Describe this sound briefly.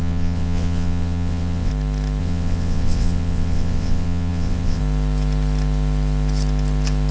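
Steady electrical mains hum throughout, with a few faint isolated clicks.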